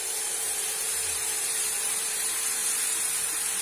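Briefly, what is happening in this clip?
Dosa batter sizzling on a hot oiled tawa as it is poured and spread with a steel ladle.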